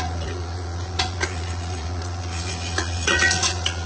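Whole spices dropped into hot mustard oil in an aluminium pressure cooker: scattered light clicks and taps as dried chillies go in, then a quick cluster of clinks with a short metallic ring as cumin seeds are tipped from a steel plate against the cooker, with a faint sizzle as they hit the oil.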